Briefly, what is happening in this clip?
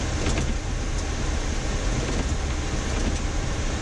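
Steady low rumble inside a Boeing 737-800 cockpit: its CFM56 jet engines and airframe running with no break or change.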